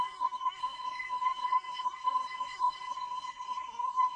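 A long whistle held on one steady high note, unbroken and unchanging in pitch.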